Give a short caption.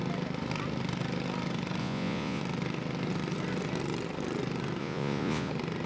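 Several riding lawn mower engines running together, with a few sharp knocks scattered through.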